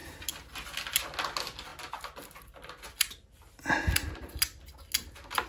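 Light handling noises: scattered small clicks and rustles as a hand feels around the steel freeze plugs on the side of a bare engine block.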